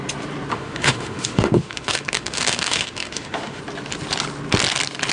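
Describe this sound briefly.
A black foil blind bag being handled, crinkled and torn open, with dense, irregular crackling and rustling throughout.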